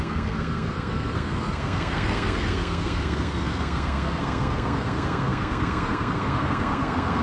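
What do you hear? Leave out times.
Street traffic passing close by: motorbikes and cars going by one after another.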